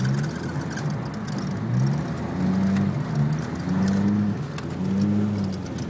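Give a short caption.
Car engine heard from inside the cabin, revving hard on an ice track.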